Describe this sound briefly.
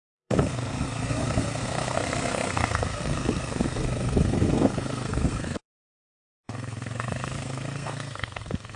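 Sport ATV (four-wheeler) engine running as it is ridden on dirt, broken by short gaps of dead silence where the recording cuts.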